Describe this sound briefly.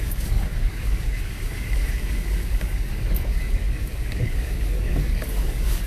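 A car driving at a steady pace: a continuous low rumble of engine and tyres, with a few faint knocks.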